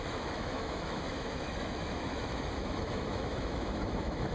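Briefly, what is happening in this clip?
ALCO WDM3D diesel locomotive passing at speed in heavy rain.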